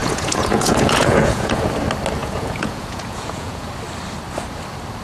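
A few sharp clicks and a short rustling swish of fly-fishing gear being handled during the first three seconds, then the faint steady wash of a shallow stream.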